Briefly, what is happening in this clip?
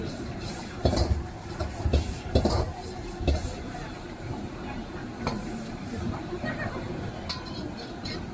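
Egg fried rice sizzling in a wok while a metal ladle scrapes and clanks against the wok as the rice is stirred and tossed.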